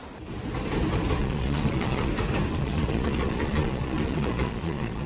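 New York City subway train running along the rails: a loud, steady rumble with rapid wheel clicks over the rail joints, growing louder about half a second in.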